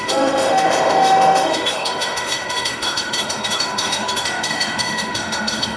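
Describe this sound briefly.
Grade crossing bell ringing steadily while an approaching diesel locomotive sounds its horn: a long blast, a short one.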